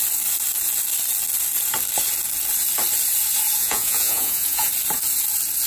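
Vegetables sizzling in a hot non-stick wok while a spatula stirs and scrapes them, with several sharp taps of the spatula against the pan.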